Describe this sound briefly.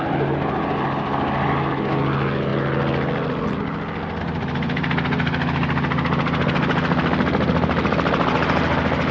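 Sightseeing helicopter's rotor and engine running steadily, with an even throbbing pulse from the blades.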